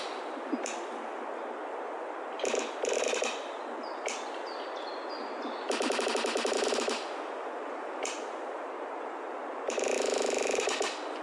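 A machine sounding in short bursts of rapid mechanical hammering, each lasting about a second, four times, with sharp single clicks in between over a steady background hiss.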